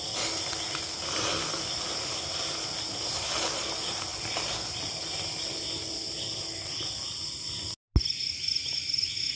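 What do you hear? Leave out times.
Steady night chorus of crickets and other insects, with a faint crackle from the charcoal grill over most of it.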